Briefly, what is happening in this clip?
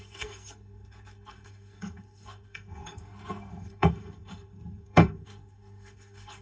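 Kitchen handling sounds as batter is ladled into banana-leaf cups.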